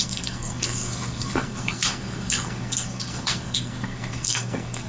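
Wet, smacking eating sounds: two people chewing mouthfuls of rice and curry and working the rice with their fingers on steel plates, a string of short clicky smacks with the sharpest about two seconds in. A steady low hum runs underneath.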